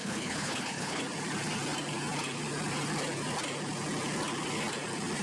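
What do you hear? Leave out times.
Dynapac combination road roller's engine running steadily with a constant low hum as the roller drives slowly down the loading ramps off a flatbed truck.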